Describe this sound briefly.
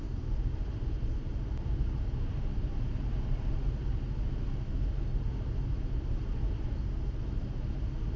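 Steady low rumble of a vehicle cruising on the highway, engine and road noise heard from inside the cab.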